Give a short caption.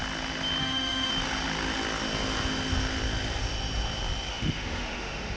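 SAB Kraken 580 electric RC helicopter: the steady whine of its brushless motor and rotor blades.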